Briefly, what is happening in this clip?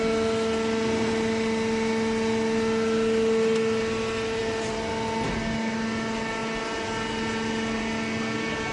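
Hydraulic baler's electric motor and hydraulic pump running, a steady pitched hum with a clear set of overtones that holds without change.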